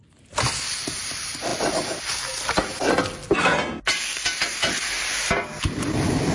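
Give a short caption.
Food-preparation sounds on a wooden board and in a steel mixing bowl.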